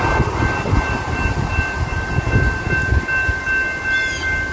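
Railroad grade-crossing warning bell ringing steadily as a train approaches, over an uneven low rumble. A short chirp is heard near the end.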